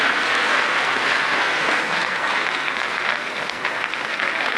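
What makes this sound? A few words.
applause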